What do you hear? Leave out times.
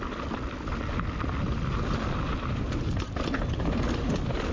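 Mountain bike descending a dirt trail: wind rushing over the action camera's microphone, tyres rolling on dirt, and the bike rattling and knocking over bumps.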